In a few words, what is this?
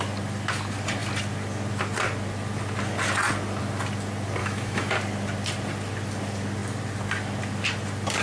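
cat toy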